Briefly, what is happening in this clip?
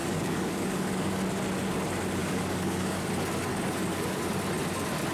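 Kubota DC-70 combine harvester at work cutting and threshing rice: a steady engine drone with a low hum over dense mechanical noise, unchanging throughout.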